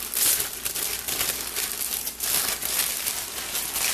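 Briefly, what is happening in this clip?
A few small knife clicks.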